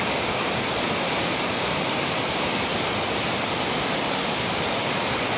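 Meenvallam waterfall's water rushing, a steady, unbroken noise of falling and flowing water.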